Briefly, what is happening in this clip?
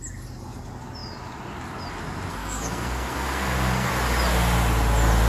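Wild birds chirping repeatedly, many short high chirps.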